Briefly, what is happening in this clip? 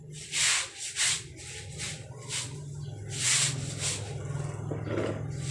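A small dry-erase whiteboard being wiped clean by hand, a series of uneven hissing rubbing strokes, over a steady low hum.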